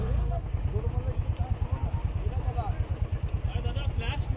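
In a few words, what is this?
motorcycle engine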